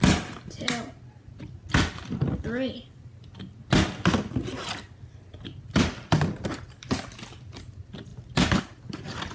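A partly filled plastic water bottle flipped again and again, smacking down on a wooden floor about every two seconds. There are five sharp landings, each followed by a lighter knock or two as it rocks or is picked up.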